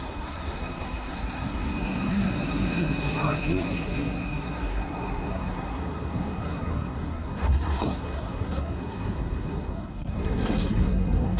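A tram running on its rails, with a high steady wheel squeal for the first half. A sharp clack comes about seven and a half seconds in, then a run of clicks as it gets louder.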